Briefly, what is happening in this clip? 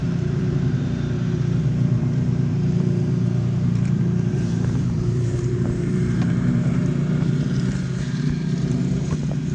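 Steady low engine drone running throughout.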